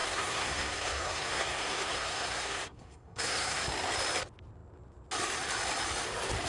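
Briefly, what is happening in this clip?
Snapper 48V cordless hedge trimmer cutting a shrub.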